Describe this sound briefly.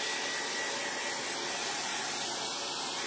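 Handheld hair dryer running steadily and loud: an even rush of air with a thin, steady high whine, blown over a thin coat of wax on a wooden cutting board.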